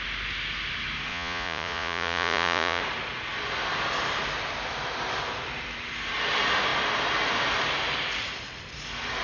Nördliche Innenstadt, Halle (Saale), Deutschland - move on
Halle (Saale), Germany, 18 October 2015